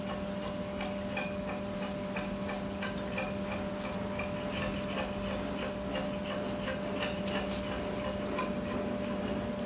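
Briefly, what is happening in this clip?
A hose lance spraying water onto a locomotive radiator core, a steady hiss of water over a constant machine hum.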